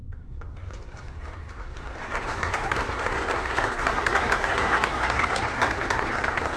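Applause from a room of people, building about half a second in, strongest through the middle and fading near the end, greeting the Electron second stage's battery jettison during the hot swap.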